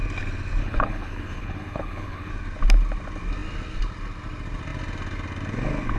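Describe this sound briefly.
Honda Africa Twin's parallel-twin engine running on a dirt trail.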